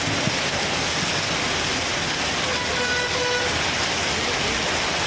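Heavy rain pouring steadily on a road as cars drive through it. A vehicle horn sounds once for about a second near the middle.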